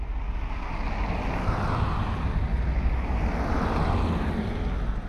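Vehicles passing close on a slushy, snow-covered road: tyre hiss swelling twice, about one and a half and about three and a half seconds in, over a low rumble of wind on the microphone.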